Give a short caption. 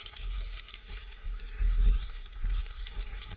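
Handling noise on a small camera's microphone.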